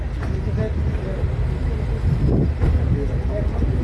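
Steady low rumble of a vehicle engine and street traffic, with faint voices talking in the background and one brief louder sound about two and a half seconds in.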